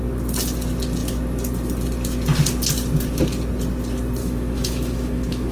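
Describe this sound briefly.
Sticky Jell-O-coated popcorn being pressed and rolled into balls by oiled hands: scattered faint crunches, rustles and clicks over a steady low hum.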